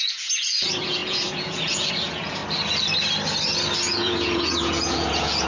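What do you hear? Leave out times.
Birds chirping: a quiet, steady chorus of many small, high chirps.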